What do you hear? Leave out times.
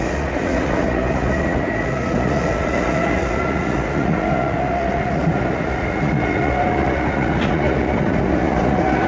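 Onboard running sound of a Kintetsu 2610-series electric train, recorded inside motor car Mo 2668. The motor and gear whine rises slowly in pitch as the train gains speed, over steady running noise with occasional wheel clacks.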